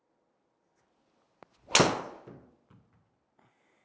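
A driver striking a golf ball: one sharp, loud crack about two seconds in that fades away over about half a second, with a faint tick just before it.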